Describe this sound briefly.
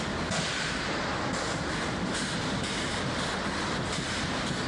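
Golden Spot SA-2000AF-A multi-point wire mesh welding machine running.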